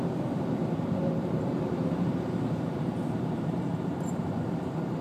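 Steady road noise inside a car's cabin while driving along a highway, a constant low rumble of tyres and engine.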